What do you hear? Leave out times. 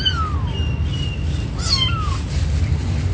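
Kitten mewing over and over.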